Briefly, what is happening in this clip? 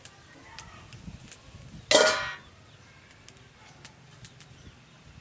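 Field snails tumbling into an iron wok, their shells clattering and clinking against the metal in a run of sharp knocks.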